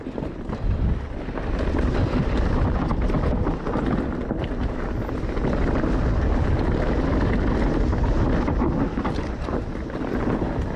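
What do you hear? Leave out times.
Specialized Turbo Levo electric mountain bike riding fast down a rough trail: tyres rolling over rocky ground, with many small clicks and rattles from the bike, and wind buffeting the microphone.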